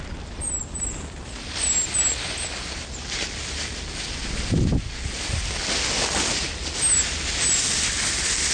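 Great tits giving short, high, thin calls several times over a steady rustling hiss. A dull thump about four and a half seconds in is the loudest sound.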